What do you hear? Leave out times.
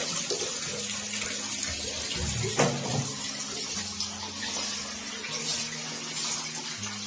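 Tap water running steadily during a cat's bath.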